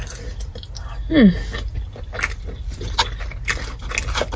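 A person chewing a mouthful of rice and chicken stew, with many short clicks of the mouth and a brief falling hum about one and a half seconds in.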